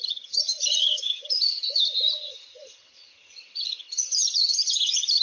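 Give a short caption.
European robin singing: phrase after phrase of high, thin, warbling notes with short pauses between them.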